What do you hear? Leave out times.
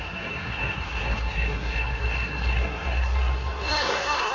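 Diesel freight locomotive air horn on the lead SD70M-2 blowing the grade-crossing signal as the train approaches.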